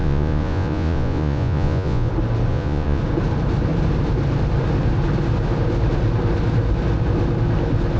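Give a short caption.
Semi truck driving on a rain-soaked highway.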